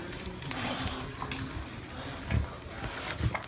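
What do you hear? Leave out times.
A dog moving about on a hard floor: a few faint, scattered taps and shuffles over quiet room noise.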